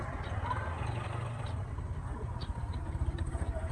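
Small motorcycle engines running close by as a motorbike pulls up and stops; a low rumble becomes an even, rapid idle putter in the last second or so.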